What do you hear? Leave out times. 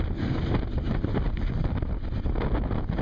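Steady wind buffeting the microphone, with water rush, while riding a towed banana boat.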